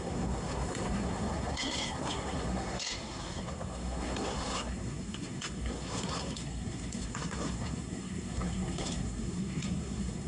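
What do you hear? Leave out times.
Pork ribs being stirred and sizzling in an aluminium pot, a metal utensil scraping against the pot, with a steady low hum underneath.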